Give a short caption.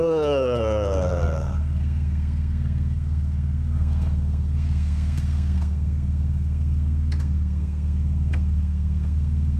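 A modified BMW E36 325i straight-six idling steadily through a Supersprint exhaust, with a few light clicks from the convertible soft top being folded back by hand.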